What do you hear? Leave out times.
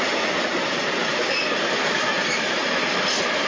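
Freight wagons of a passing train rolling by, a steady loud noise of steel wheels on the rails with faint high-pitched wheel squeal over it.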